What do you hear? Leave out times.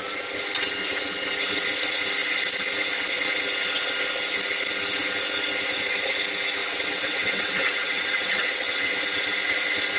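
Battered onion rings deep-frying in hot oil.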